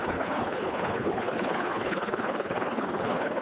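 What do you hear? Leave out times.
Small helicopter running on a ship's helideck: a steady, dense drone of engine and rotor noise.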